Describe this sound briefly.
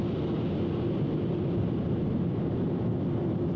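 Car wash air dryer blowers running: a steady, loud rush of air with a constant hum.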